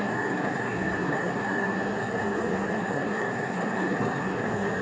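A steady, unchanging drone with a constant high whine running through it.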